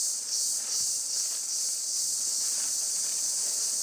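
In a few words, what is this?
insects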